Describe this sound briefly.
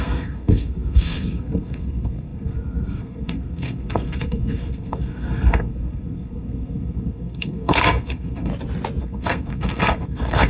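Stiff tearaway embroidery stabilizer being torn off the stitching of a small fabric zipper bag in a series of short rips.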